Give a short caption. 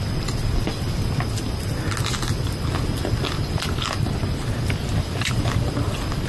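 Close-up biting and chewing on a small roasted bird, with sharp irregular crunches as the small bones and crisp skin break.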